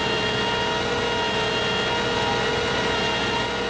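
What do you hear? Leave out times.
Swabbing unit's engine running steadily with a steady high-pitched whine over it.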